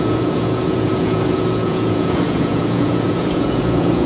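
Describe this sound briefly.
Steady mechanical room hum with a thin high tone, and a few faint clicks from chewing a mouthful of udon noodles.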